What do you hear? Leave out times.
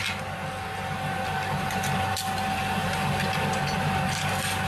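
Hand hammer striking red-hot steel on an anvil.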